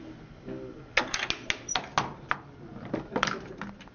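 A quick, uneven run of sharp wooden knocks and clicks, about ten over two seconds, from the parts of a wooden chain-reaction contraption, with faint voices in the background.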